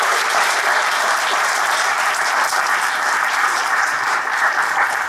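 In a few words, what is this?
applause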